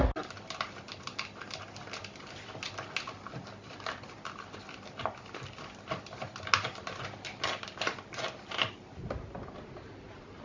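Quick, irregular plastic clicks and rattles from a Shark DuoClean vacuum floorhead being handled while its brush roll is turned by hand to draw a cleaning cloth through behind the window, stopping about nine seconds in.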